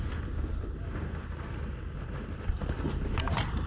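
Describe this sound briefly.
Wind buffeting the microphone over a steady low rumble.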